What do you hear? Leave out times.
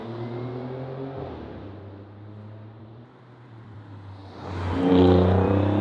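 Alfa Romeo Giulia Quadrifoglio's twin-turbo V6 with a Pogea Racing exhaust, accelerating hard.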